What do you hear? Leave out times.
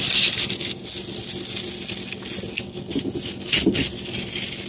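White paper border tape being slowly peeled off the edge of a pastel drawing: a quiet, hissing rip with small crackles as the tape lifts from the paper, in several long pulls broken by short pauses.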